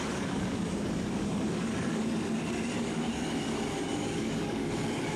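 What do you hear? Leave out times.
Boeing 757 jet engines spooling up to takeoff thrust.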